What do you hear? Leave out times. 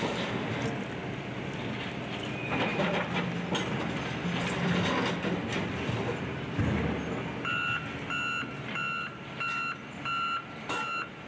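Excavator demolition: steady crunching, scraping and clanking of debris being torn and broken.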